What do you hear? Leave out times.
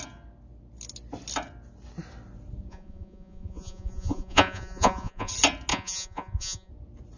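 Socket ratchet clicking in runs with pauses between, as the 15 mm bolts on the inner CV axle flange of a Chevy Silverado are tightened.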